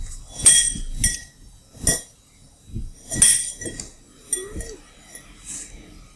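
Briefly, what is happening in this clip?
Clinks of a metal nail and a plastic propeller knocking on the rims of drinking glasses as the propeller is set on a home-made balancer.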